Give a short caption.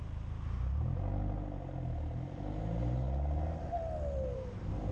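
Ford Focus Mk2 with a custom straight-piped dual exhaust, catalytic converter still fitted, driving under way.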